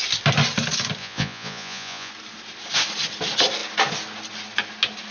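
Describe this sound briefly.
Food-prep sounds: scattered clinks and knocks of utensils and dishes over a steady low hum.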